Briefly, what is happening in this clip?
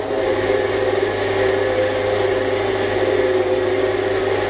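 Sieg C3 mini lathe running under a turning cut, a high-speed steel tool cutting a cold rolled steel bar, with a steady motor hum.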